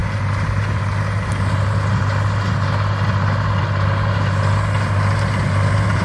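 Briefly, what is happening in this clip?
Tractor engine running steadily as it pulls and drives a small square baler through its PTO shaft, with a low hum that slowly grows louder as the tractor draws nearer.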